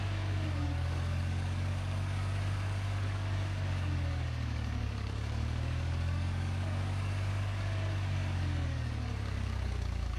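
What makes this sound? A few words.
tractor engine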